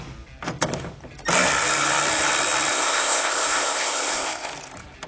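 Cordless electric ratchet backing out a 10 mm grille bolt. A few light clicks come first, then the motor whirs steadily for about three seconds and winds down.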